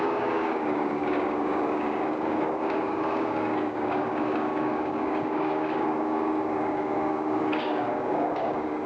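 A steady hum made of several held pitches starts abruptly and runs on evenly, with faint scattered clicks.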